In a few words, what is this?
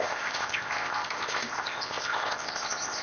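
bird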